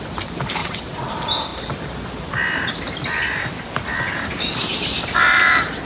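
Crows cawing in a series of about six harsh calls, the last two louder, with a few faint chirps of small birds.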